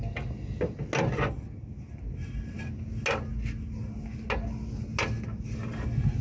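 A few separate sharp clicks and knocks, the loudest about a second in, as a rag-covered hand wipes out an engine's cylinder bore.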